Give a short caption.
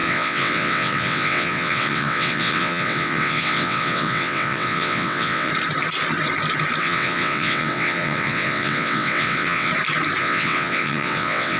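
Fish curry boiling in an open kadai: steady bubbling with scattered small pops over a faint steady hum.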